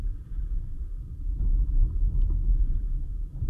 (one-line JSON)
{"title": "Mospalomas dunes, Gran Canaria, a root in a sand", "date": "2017-01-29 13:40:00", "description": "contact misrophones placed on a root buried in a dune's sand", "latitude": "27.74", "longitude": "-15.59", "altitude": "119", "timezone": "GMT+1"}